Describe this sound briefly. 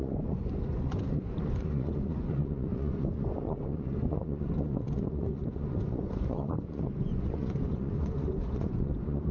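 Wind buffeting the microphone of a camera carried on a moving electric scooter, a loud steady rumble, with scattered small clicks and knocks.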